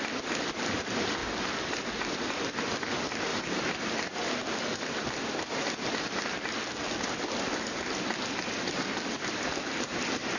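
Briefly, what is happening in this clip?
A large audience applauding steadily, a dense, even clatter of many hands clapping that does not let up.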